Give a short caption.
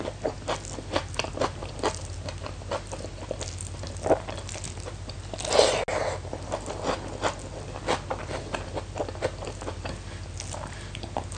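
Close-miked eating sounds: chewing of rice and kadhi curry, with frequent small wet clicks and smacks and a few louder, longer noisy sounds scattered through.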